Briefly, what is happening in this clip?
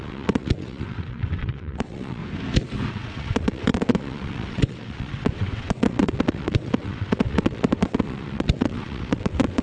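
Daytime fireworks display.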